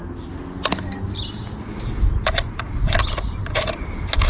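Sharp metallic clicks and clinks from a DeWalt palm router being handled as a cutter is fitted and locked in its collet, about eight irregular clicks with a pair close together near the end.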